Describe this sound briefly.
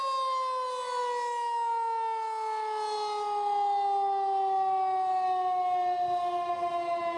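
Federal Signal 2001-130 outdoor warning siren sounding its noon signal, its rotating horn holding one steady high tone.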